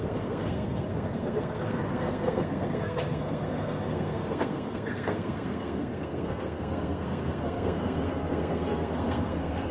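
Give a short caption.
Freight cars of a train shoved backward by Union Pacific GP40-2 diesel locomotives rolling slowly over a road grade crossing: wheels clacking over the crossing and rail joints, with thin wheel squeal, growing steadily louder.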